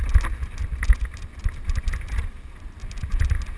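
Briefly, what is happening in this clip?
Wind buffeting an on-board camera's microphone as a mountain bike descends a dry dirt trail at speed. Tyres hiss over the dirt, with frequent sharp clicks and knocks from the bike rattling over bumps.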